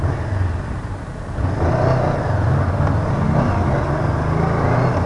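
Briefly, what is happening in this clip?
Honda CB500F's parallel-twin engine running while riding, heard at a low level under some road noise.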